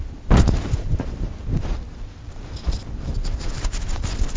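Fabric of a hoodie rustling and scraping close against the phone's microphone as the phone is handled, with a sharp knock at the start and another about half a second in, then a soft crackling rustle that grows denser in the second half.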